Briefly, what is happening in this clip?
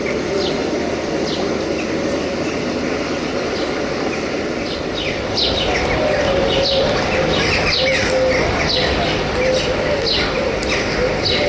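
Diesel railcar approaching slowly, a steady low running noise.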